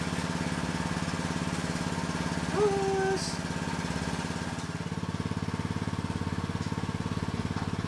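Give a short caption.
Domestic cat purring: a steady, fast, even rumble.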